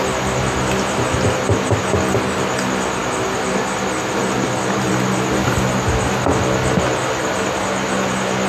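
Insects chirring steadily at a high pitch over a low steady hum, with a few soft mouth clicks and smacks of eating fried chicken about one and a half seconds in, and a sharper click about six seconds in followed by a smaller one.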